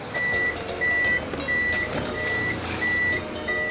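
Electric forklift's warning alarm beeping at one high pitch, about three beeps every two seconds, with a single sharp knock about one and a half seconds in.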